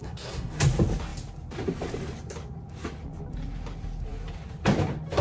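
Cardboard moving boxes and shoe boxes being handled: flaps pushed open and boxes shifted, with a few scattered knocks and a cluster of louder knocks near the end.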